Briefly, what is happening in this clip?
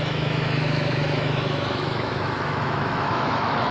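Road traffic: a few cars passing on a paved road one after another, each swelling up and fading away.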